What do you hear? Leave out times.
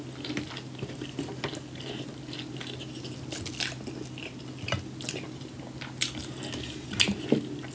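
Close-miked, faint chewing and biting of a spicy crab sushi roll, with moist, slightly crunchy mouth sounds.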